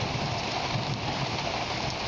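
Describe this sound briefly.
Heavy rain pouring steadily, with thunder rumbling low now and then.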